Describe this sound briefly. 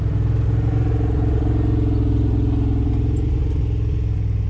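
Can-Am side-by-side engine running as it tows a sawmill trailer over a rough forest trail.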